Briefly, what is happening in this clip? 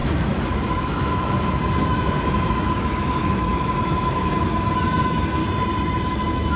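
New York City Subway 4 train of R142-type cars pulling into an elevated station.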